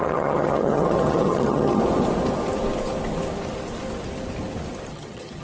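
The ringing tail of a loud orchestral chord from a film score, its held notes and reverberation dying away slowly toward near silence.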